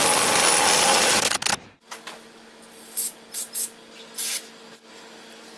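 A power tool runs for about two seconds, driving the pitman arm puller on the steering box. It is followed by a few light metallic clinks of tools over a faint steady hum.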